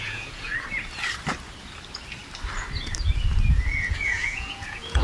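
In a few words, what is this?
leaves rustling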